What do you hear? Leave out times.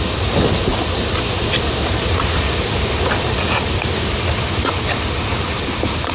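Fingers raking and scraping through loose, sandy soil in a quartz crystal pocket.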